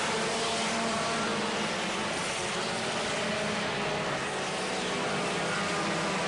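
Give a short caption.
A field of four-cylinder enduro race cars running together, many engines blending into one steady, dense drone.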